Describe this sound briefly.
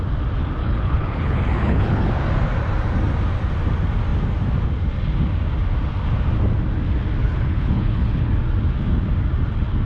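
Wind rumbling steadily over a bike-mounted action camera's microphone while riding, with road noise from vehicles swelling and fading past a few times.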